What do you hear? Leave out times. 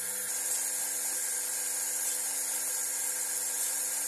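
Milking machine running: a steady, loud motor whine from its vacuum pump.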